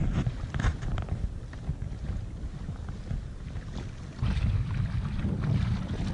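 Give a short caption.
Strong wind buffeting the microphone of a camera on a kayak at sea, a heavy rumble that swells in gusts, with choppy water splashing against the hull.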